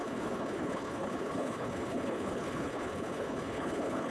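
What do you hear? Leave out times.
Large Monarch engine lathe running steadily under power.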